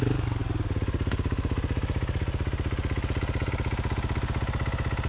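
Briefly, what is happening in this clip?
Enduro dirt bike engine revving up and down repeatedly.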